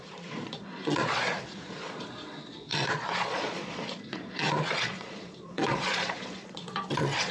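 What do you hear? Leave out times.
Metal spoons knocking and scraping against a stainless steel pot while stirring a wet mix of marinated fish, onion and carrot.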